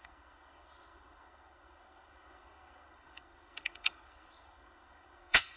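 An FX Impact M3 PCP air rifle being readied to fire: low background with a few faint small clicks about three and a half seconds in, then the rifle's loud, sharp shot right at the very end.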